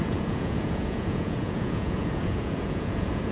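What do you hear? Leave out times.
Overhead grab crane with a clamshell bucket travelling on its rails, a steady loud rumble of its drive motors and wheels.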